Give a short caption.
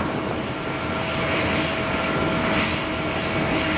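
Jet aircraft on an airport apron.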